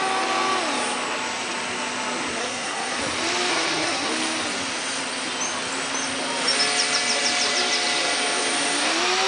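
A small model boat motor whining over a steady rushing noise, its pitch dropping, rising and falling again a few times as the throttle changes.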